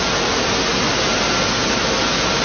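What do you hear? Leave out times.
Stone flour mill plant machinery running: a steady, even rushing noise with faint steady hums.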